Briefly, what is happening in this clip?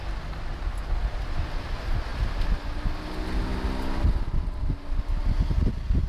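Jeepney ride: a steady, heavy low engine and road rumble with wind buffeting the microphone.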